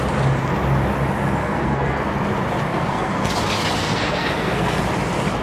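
Steady city street noise with a low traffic hum. Skateboard wheels roll across the paving for about two seconds in the middle.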